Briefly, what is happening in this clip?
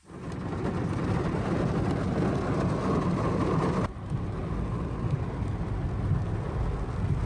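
Heavy rain pouring in a windy downpour.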